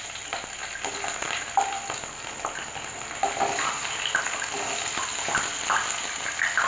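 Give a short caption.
Hot oil in an iron kadai with scattered light clinks of a utensil.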